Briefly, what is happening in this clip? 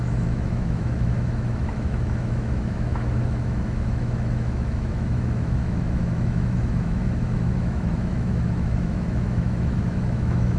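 A steady low hum with no change in pitch.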